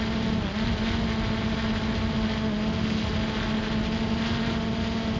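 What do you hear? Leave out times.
A multirotor drone's electric motors and propellers whining steadily, the pitch wobbling up and down as the motors change speed, with wind rumbling on the microphone.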